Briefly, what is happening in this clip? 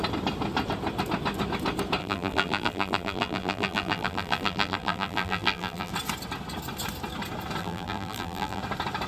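Caterpillar crawler bulldozer's diesel engine running, with its reverse alarm beeping.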